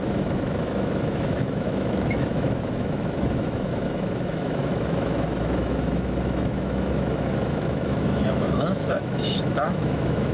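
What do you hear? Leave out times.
Diesel engine of a Mercedes-Benz Atego bitruck running steadily, heard from inside the cab as it rolls slowly.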